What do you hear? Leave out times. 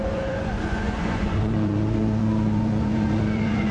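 Deep cruise-ship horn sounding three long blasts.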